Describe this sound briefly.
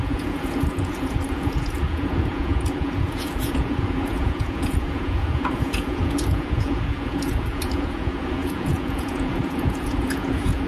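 Fingers squishing and mixing cooked rice with potato-and-paneer curry on a steel plate, with scattered small wet clicks and chewing, over a steady low hum.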